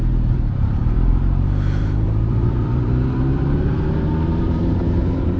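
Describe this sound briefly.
Suzuki GSX-R 750 K4's inline-four engine pulling away and accelerating.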